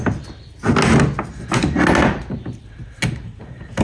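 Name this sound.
hand tools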